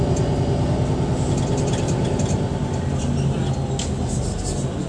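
Bus driving, heard from inside the passenger cabin: a steady low engine and road rumble with a few light clicks, easing a little near the end.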